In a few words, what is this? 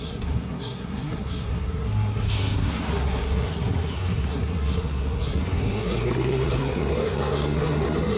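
birds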